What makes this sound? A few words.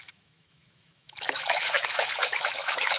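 water splashing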